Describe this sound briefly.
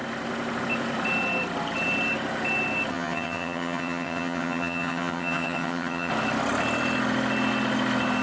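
Kubota L39 tractor loader backhoe's diesel engine working, revving up and down as it pushes dirt.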